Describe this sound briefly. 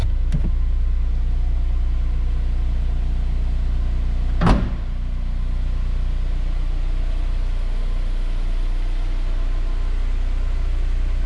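A car engine idling with a steady low hum.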